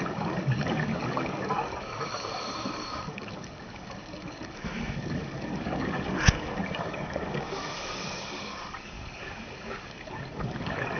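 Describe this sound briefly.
Scuba regulator breathing heard underwater.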